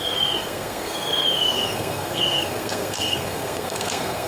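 A bird calling in a series of clear, falling whistles: a short one, a long drawn-out one of about a second, then two short ones. A few sharp clicks come near the end, the loudest about three and a half seconds in.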